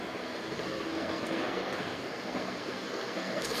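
Steady background hiss of room noise with no distinct event, and a short breath just before the end.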